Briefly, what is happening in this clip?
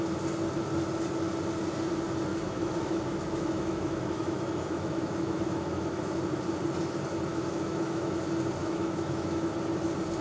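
Steady hum with a broad hiss from an induction hob heating a pan of frying shrimp and fish.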